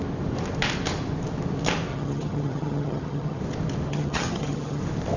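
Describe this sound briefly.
Paperback books being handled and set down on a glass tabletop beside crumpled kraft packing paper: about half a dozen short, sharp knocks and rustles over a steady low hum.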